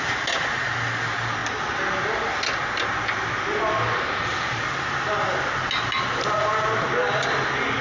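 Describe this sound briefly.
Ratcheting wrench clicking as a suspension bolt is run down and tightened. A few scattered clicks come first.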